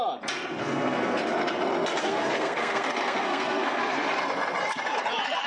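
A wheeled rocker-cover racer rolling down a long steel-channel ramp: a steady rattling rumble of metal on metal that starts about half a second in and runs for about five seconds before stopping near the end.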